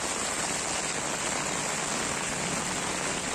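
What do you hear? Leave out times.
Heavy rain falling steadily on the road and flooded ground: a dense, unbroken hiss.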